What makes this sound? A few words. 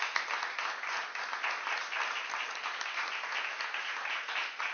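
applause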